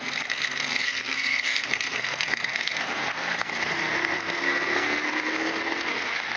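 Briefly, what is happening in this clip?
Riding on a Triumph Speedmaster 1200, heard from an on-board camera: heavy wind and road rush over the microphone, with the bike's 1200 cc parallel-twin engine underneath.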